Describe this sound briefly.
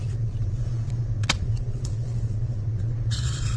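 Felt-tip marker colouring on paper.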